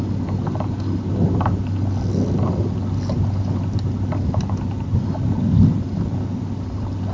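Wind and water around a small fishing boat moving on open water, with a steady low hum underneath and a few faint clicks.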